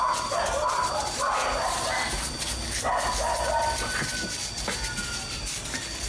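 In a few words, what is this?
animal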